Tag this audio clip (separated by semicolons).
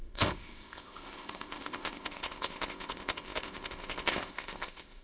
start; stop; turn; tape; play; spin; reel; machine